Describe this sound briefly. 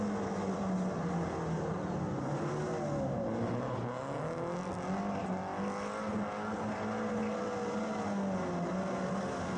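Classic BMW 02-series four-cylinder engine revving up and easing off again and again as the car is driven hard around a tight cone course.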